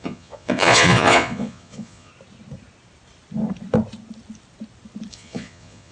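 Gloved hands squishing and pressing sticky-rice filling into a deboned whole chicken: soft, moist handling noises in short scattered bursts. About half a second in comes a brief, louder rustling noise.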